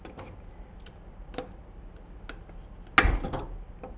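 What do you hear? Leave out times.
Scattered clicks, scrapes and knocks of pliers and a screwdriver working on the white plastic housing of a washing machine's drain pump as its fitting and hoses are worked loose.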